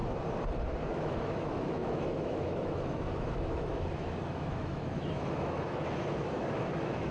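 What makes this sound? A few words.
jet engine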